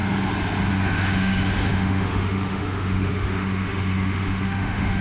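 Rice combine harvester's engine running steadily with a constant low drone, with wind rumbling on the microphone.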